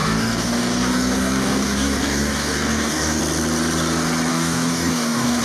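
Tracked self-propelled howitzer driving, its engine running loud and steady with a slightly wavering pitch over a broad mechanical rumble. The sound cuts off suddenly near the end.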